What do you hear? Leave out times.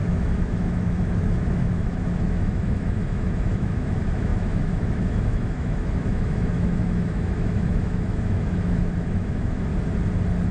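Gulfstream IV jet's cabin noise while descending to land: a steady rush of airflow with an even low hum from its twin Rolls-Royce Tay turbofan engines.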